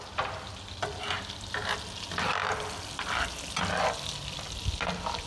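Chopped garlic frying in melted butter in a frying pan, stirred and scraped around with a spatula in repeated short strokes over a faint sizzle. A few sharp clicks come in the second half.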